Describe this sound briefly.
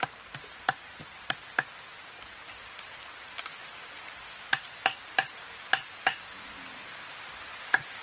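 Cleaver chopping through a large fish on a wooden chopping block.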